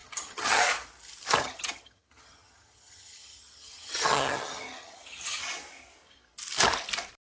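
Die-cast toy monster trucks clattering down a plastic drop-tower track and splashing into a tub of muddy water. There are several separate clattering, splashing bursts with quiet between them.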